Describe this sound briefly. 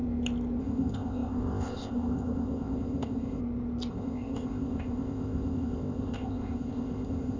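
Eating sounds: soft chewing and small mouth clicks over a steady low hum.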